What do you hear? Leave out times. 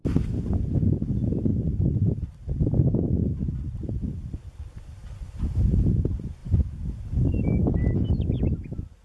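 Wind buffeting an outdoor camera microphone, a deep rumble that swells and fades in gusts.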